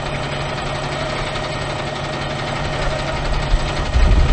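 Concrete mixer truck's diesel engine running steadily, its low rumble growing louder toward the end.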